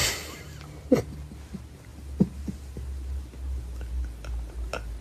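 A man laughing to himself: a breathy burst of laughter at the start, a short chuckle about a second in, then a few faint chuckles, over a low rumble.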